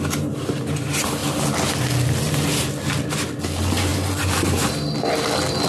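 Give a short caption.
Packaging being handled: cardboard box flaps and bubble wrap and plastic bags rustling and crinkling, with scattered light clicks and taps, over a steady low hum.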